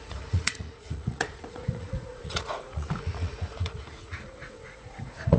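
Golden retriever puppies about three and a half weeks old playing and wrestling: faint whines and small vocal sounds mixed with scuffling and small knocks, and a sharper knock about five seconds in.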